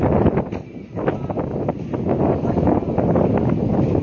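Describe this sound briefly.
Wind buffeting the microphone in gusts: a loud, rough rumble that swells and dips from moment to moment.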